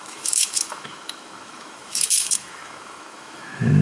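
Cupronickel 20p coins clinking against one another as they are shuffled in a hand, in two short spells of light metallic clicks about two seconds apart.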